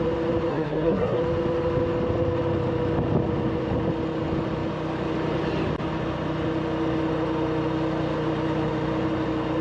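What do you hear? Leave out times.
Motorbike engine running at a steady cruising speed, a constant drone over wind and road noise.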